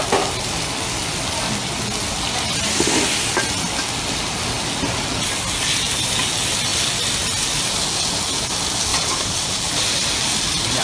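Food frying on a teppanyaki steel griddle: a steady sizzle, with a few sharp clicks near the start and again about three seconds in.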